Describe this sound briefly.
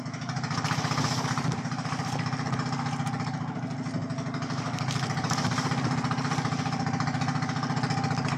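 Small outrigger fishing boat's engine running steadily under way.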